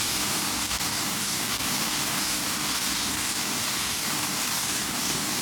Soundscapes > Other
Ten minutes at: The Power Plant second placement
Field recording taken beneath the towers of a power plant adjacent to its dam. The foreground is the crackling sound of electricity passing through the cables, surrounded by the sounds of nature: grasshoppers, cicadas, crickets, and a few cars in the distance.
cicadas, crickets, electricity, field-recording, grasshopper, insects, lightning, nature, powerplant, summer